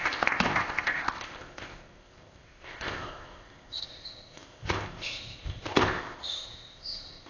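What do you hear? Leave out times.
Squash rally.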